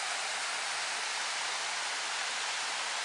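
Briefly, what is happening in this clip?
Waterfall pouring into a rock pool.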